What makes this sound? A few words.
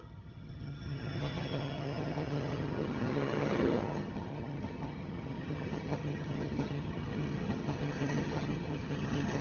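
train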